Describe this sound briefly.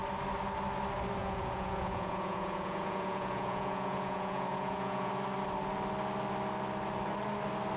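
DJI Phantom FC40 quadcopter's four motors and propellers whining in flight, heard close up from the drone's own camera.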